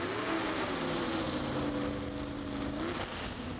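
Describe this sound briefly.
Vehicle engines running.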